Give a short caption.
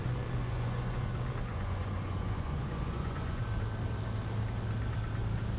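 Motor scooter engine running at low speed in slow, congested traffic, a steady low hum whose pitch shifts slightly a few times as the throttle changes, over road and wind noise.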